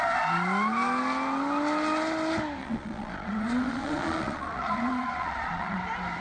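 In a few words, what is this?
sports car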